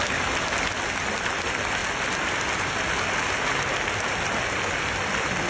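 Crowd applauding in an indoor arena, a steady clapping that does not let up.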